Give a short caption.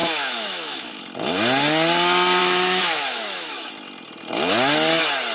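New Stihl MS 180 chainsaw's two-stroke engine running unloaded while the throttle is blipped over and over, each rev climbing and dropping back to idle. The first revs are longer.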